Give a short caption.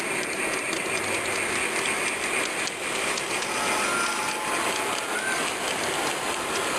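G-scale model train rolling along its track, heard from a car of the train itself: a steady rolling noise with rapid clicking of the wheels over the rail joints.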